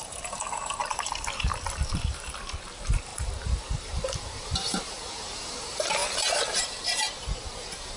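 Liquid being poured and dripping, most likely freshly brewed camp coffee going into a cup, with scattered low thumps and a click from handling.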